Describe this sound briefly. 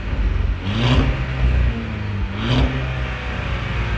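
2014 Volkswagen GTI's turbocharged 2.0 TSI four-cylinder revved through an exhaust with an aftermarket Unitronic downpipe and high-flow cat, on the stock cat-back.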